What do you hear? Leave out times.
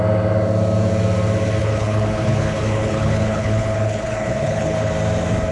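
Several backpack leaf blowers running together at full throttle: a steady engine drone made of overlapping pitches that shift slightly as the operators work the throttles.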